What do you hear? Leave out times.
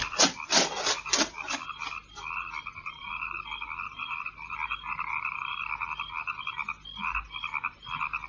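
Frogs croaking in a steady, fast-pulsing chorus, a night-time pond sound in a mono radio-play recording.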